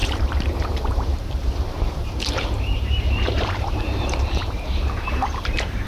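Water sloshing and splashing in a shallow, muddy creek, with several small splashes and drips, over a steady low rumble on the microphone. A few short bird chirps sound now and then.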